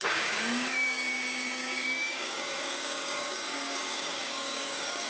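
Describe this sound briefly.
Hoover Turbopower Autoflex U2198 upright vacuum cleaner (1984) switched on: its motor starts suddenly, runs loud and steady.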